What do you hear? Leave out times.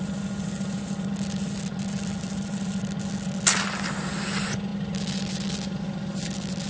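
Hydrofacial dermabrasion machine's vacuum pump running with a steady hum and hiss, while the vacuum handpiece draws air against the skin of a forearm.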